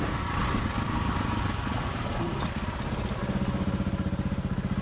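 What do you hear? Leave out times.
Dirt bike engine running at low revs while the bike crawls over rocky trail.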